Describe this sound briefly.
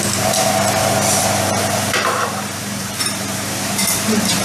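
Chopsticks tapping and scraping against bowls and plates during a meal: scattered small clicks and clinks over a steady low hum.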